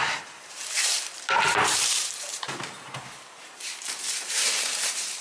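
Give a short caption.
Dishes, pots and cutlery clattering and knocking together while a kitchen is being tidied up.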